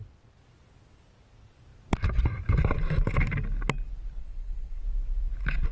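Handling noise on a plastic kayak: a sudden sharp knock about two seconds in, then a run of knocks, scrapes and rustling as the camera is picked up and turned, with a steady low rumble on the microphone and another cluster of clicks near the end.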